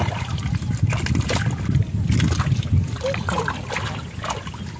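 Hands splashing and sloshing in shallow muddy water, with irregular wet slaps and squelches of mud as people grope for fish by hand.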